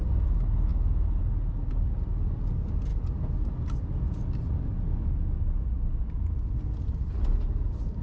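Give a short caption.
Inside the cab of a moving Mercedes Actros lorry: a steady low rumble of the diesel engine and tyres on brick-paved road.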